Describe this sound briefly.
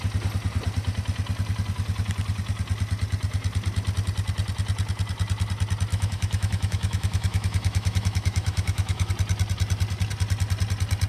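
2002 Polaris Sportsman 500 H.O. ATV's single-cylinder four-stroke engine idling steadily with an even, rapid chug.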